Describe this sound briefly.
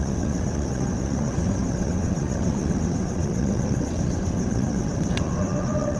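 Crickets trilling continuously in a steady, high-pitched chorus over a low, steady background rumble.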